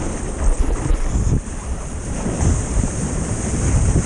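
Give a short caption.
Ocean water rushing and splashing around a surfboard-mounted action camera, with wind buffeting the microphone, as a longboard paddles into and rides a wave.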